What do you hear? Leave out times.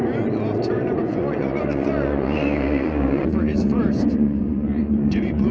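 A field of V8-powered modified race cars racing in a pack, their engines running loud and continuous, the pitch rising and falling again and again as the cars accelerate down the straights and lift into the turns.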